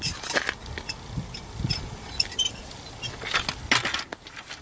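Scattered crunches and clicks of snow and ice on the frozen lake surface, with a couple of low thumps between one and two seconds in.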